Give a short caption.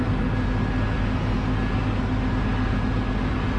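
Asphalt roller's engine running steadily close by with a constant hum.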